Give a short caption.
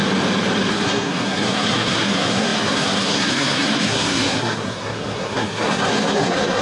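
A heritage diesel locomotive approaches and passes.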